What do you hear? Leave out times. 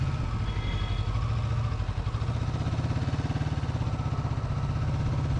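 Motorcycle engine idling steadily, close up, with an even low pulsing.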